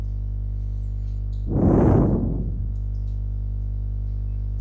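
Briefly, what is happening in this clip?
Steady low electrical hum.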